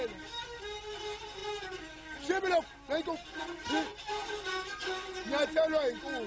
Botanic Gardens, Durban, NoMashizolo traditional street busker
NoMashizolo traditional street busker in Durban KwaZulu Natal
Berea, South Africa, April 2009